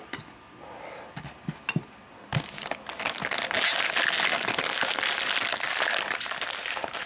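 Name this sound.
foil wrapper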